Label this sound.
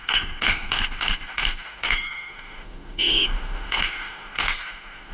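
gunshots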